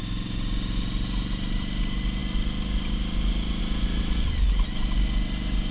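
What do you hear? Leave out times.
Motorcycle engine running under way, with wind rumbling across the helmet-mounted microphone.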